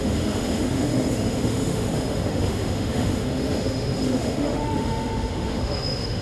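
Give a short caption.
State Railway of Thailand diesel-hauled passenger train pulling into the station along the platform.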